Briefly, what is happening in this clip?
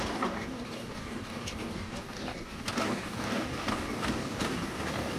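Long-tail boat's inboard engine running steadily at low speed, its long-shaft propeller churning the water as the boat moves off.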